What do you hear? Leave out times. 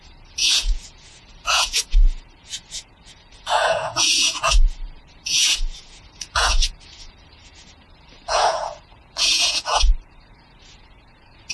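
Pencil writing hiragana on the paper of a practice workbook lying on a pad: short scratching strokes, one after another, with brief pauses between them.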